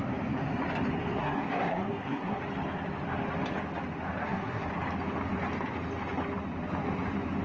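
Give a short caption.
Tata Hitachi 210 excavator's diesel engine running steadily under hydraulic load.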